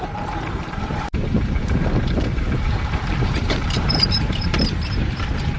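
Wind rumbling on the microphone and water noise around a drifting rigid inflatable boat, with no engine note. The sound briefly cuts out about a second in.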